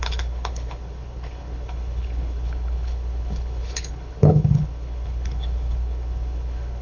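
Small screwdriver working a tiny screw in a smart plug's plastic housing: scattered light clicks and scrapes of metal on metal and plastic, with one louder, sharper click about four seconds in.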